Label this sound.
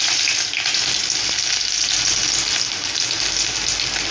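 frying onions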